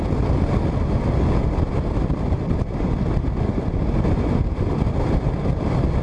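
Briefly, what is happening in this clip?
Car cruising at highway speed, heard through a microphone mounted on the outside of the car: a steady rush of wind and road noise over a low engine drone.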